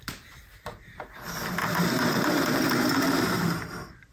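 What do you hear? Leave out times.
Horizontal window blind being pulled up.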